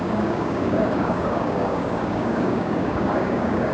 Sound effects > Vehicles
Trials for a Formula 1 race. Recorded away from the track because I don't want to buy a ticket.